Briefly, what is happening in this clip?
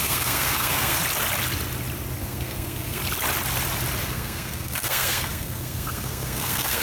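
Small lake waves lapping and washing over a pebble beach.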